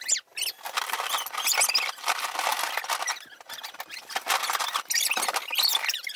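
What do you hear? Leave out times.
Plain wooden building blocks clattering and clicking against one another as they are picked up and stacked, in irregular runs of knocks with short pauses.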